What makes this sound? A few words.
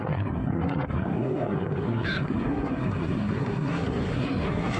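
wind noise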